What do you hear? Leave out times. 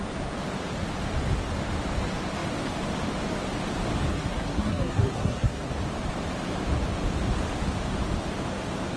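Ocean surf breaking and washing ashore in a continuous rushing wash, with wind buffeting the microphone in uneven low rumbles and a faint steady low hum underneath.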